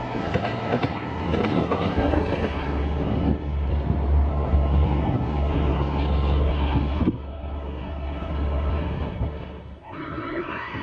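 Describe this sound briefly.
Passenger coaches rushing past at speed close by: a steady heavy wheel rumble with rapid clattering over the rail joints.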